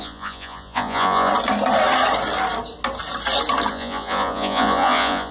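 Metal spoon stirring a thin liquid corn mixture in a metal pan: the liquid sloshes while the spoon scrapes and clicks against the pan.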